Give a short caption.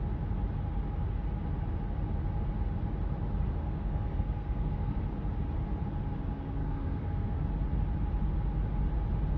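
Steady road and engine noise inside a moving car's cabin, with a faint steady whine.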